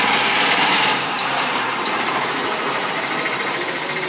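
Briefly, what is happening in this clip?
Large scissors cutting through mosquito netting.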